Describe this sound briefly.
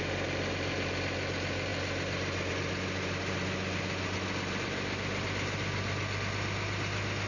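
Tata truck's diesel engine idling steadily, heard from inside the cab.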